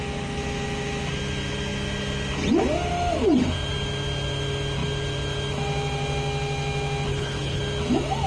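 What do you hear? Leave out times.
Creality CR-10S 3D printer's stepper motors whining as the print head moves: steady tones that jump to new pitches between moves.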